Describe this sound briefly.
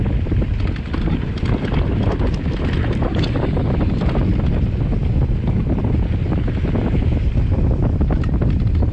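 Mountain bike descending a rough trail: wind rushing over the microphone, tyres rumbling on the ground and frequent sharp rattles and knocks from the bike over bumps.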